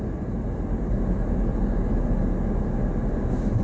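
Steady low rumble of a car's engine and tyres heard inside the cabin while it drives slowly.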